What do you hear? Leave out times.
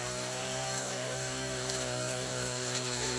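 Gas-powered stick blade edger running at high throttle as its blade cuts the lawn edge along a concrete driveway.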